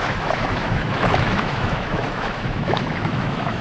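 Steady outdoor background noise with wind rumbling on the microphone.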